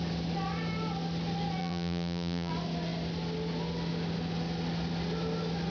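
Steady hum and constant rush of air in a paint spray booth while a spray gun lays on clear coat, unchanging throughout.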